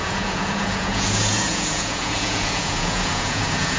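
Steady low background hum, with a thin high-pitched hiss joining about a second in.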